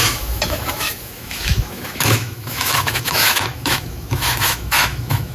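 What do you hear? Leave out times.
Kitchen cooking sounds: scattered clicks and knocks of utensils and dishes.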